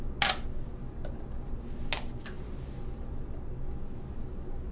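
Sharp plastic clicks and knocks from handling an ultrasonic cleaner's lid and clear plastic parts, the two loudest about half a second and two seconds in, with a couple of fainter ones, over a steady low hum.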